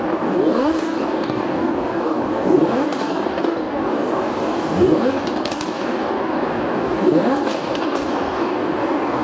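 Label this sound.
car engine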